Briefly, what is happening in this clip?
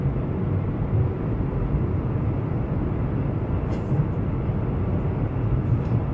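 Steady cabin noise of a jet airliner in cruise, heard from a window seat over the wing: an even, deep rush of engines and airflow with no change in level.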